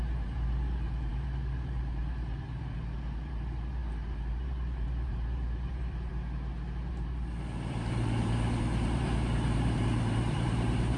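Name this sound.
diesel train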